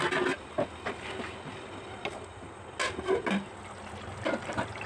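Hot water poured into a pot of chicken curry, with a quick run of sharp clicks at the start and a cluster of knocks about three seconds in.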